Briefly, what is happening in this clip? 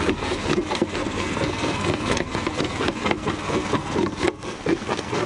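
Homemade jaw crusher chewing up a chunk of concrete, its small engine running steadily under the rapid, rhythmic crunching and grinding of the jaws as the block is broken down into gravel.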